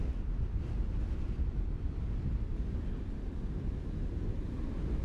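Heavy storm surf: large waves breaking and washing up the beach, with steady wind buffeting the microphone.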